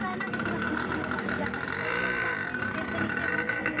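People talking in a loud, busy space over steady background noise, with a continuous high-pitched hum underneath.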